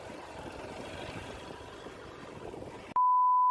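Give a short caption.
Motorcycle running over a rough, rocky dirt track, its noise slowly growing louder.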